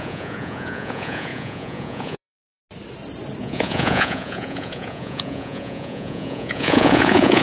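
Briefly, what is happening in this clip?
Steady high insect trill of crickets.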